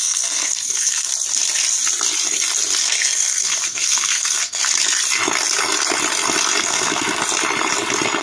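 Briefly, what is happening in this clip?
Water gushing from a hose pipe and splashing onto the bare soil at the foot of the bank, filling a dug pond.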